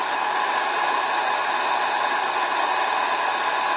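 Electric heat gun running on high heat, its fan blowing a steady hiss of hot air onto polyethylene tarp plastic that has melted to a goopy state.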